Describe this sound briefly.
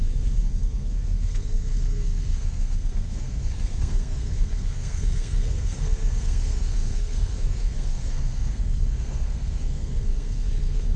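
Steady low rumble inside the cabin of a Tata Tiago hatchback crawling along a rutted, muddy dirt track: tyre, suspension and engine noise.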